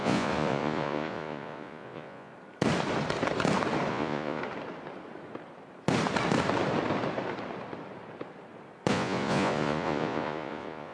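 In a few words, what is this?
fireworks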